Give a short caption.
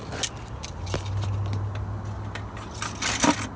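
Handling noise.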